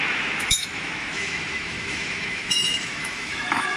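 Steel spanners knocking and clinking against the bolts and roller assembly of a ring die pellet mill. A sharp knock comes under a second in, then two ringing metal clinks about a second apart in the second half.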